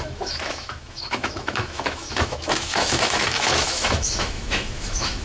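Scuffling footsteps and knocks from several people moving together, with short high chirps, like small birds, recurring throughout.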